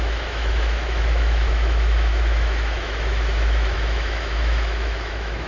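Wind buffeting an outdoor camcorder's microphone: a low rumble with a hiss over it, swelling and fading.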